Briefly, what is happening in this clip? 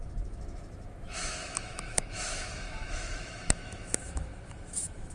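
Chichibu Railway 7800 series electric commuter train starting to pull out of the station: a low rumble.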